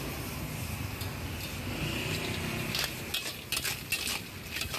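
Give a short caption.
Oil sizzling in a large aluminium wok over a steady low rumble, with a steel ladle scraping and clacking against the pan.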